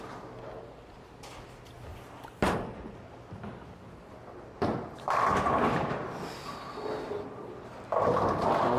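A Storm !Q Tour Solid bowling ball is released and lands on the lane with one sharp thud about two and a half seconds in. Its roll is quiet, and it crashes into the pins about two and a half seconds later, the clatter fading over a couple of seconds. A second burst of clatter comes near the end.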